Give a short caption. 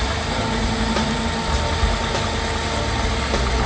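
Toyota Land Cruiser's V8 engine idling steadily.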